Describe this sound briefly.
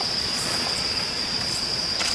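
A steady, high-pitched insect drone holding one unbroken note, with a few faint short chirps and ticks over it.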